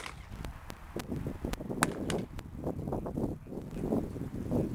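Baseballs popping into catchers' mitts: one sharp pop just after the start and a few fainter clicks around two seconds in, over low wind noise on the microphone.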